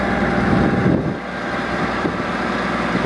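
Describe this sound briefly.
1990 Champion 740A motor grader's Cummins L10 inline-six diesel engine running steadily as the grader moves.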